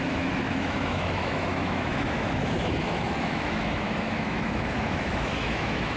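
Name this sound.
traffic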